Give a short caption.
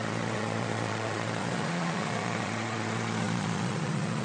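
Cabin drone of a Cessna 310Q's twin piston engines and propellers in cruise flight.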